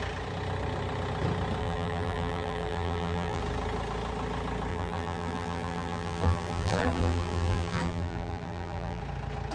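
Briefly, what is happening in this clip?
Farm tractor's diesel engine running steadily while it drives the hydraulic tipper that lifts the trolley bed to dump its load of mud, with a few sharp knocks along the way.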